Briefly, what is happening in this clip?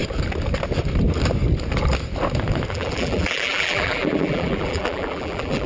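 Gunfire in irregular cracks and bursts, mixed with boots scrambling and crunching over loose rock and stones.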